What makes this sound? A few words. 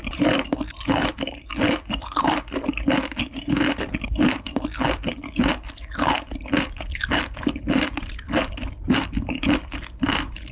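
chewing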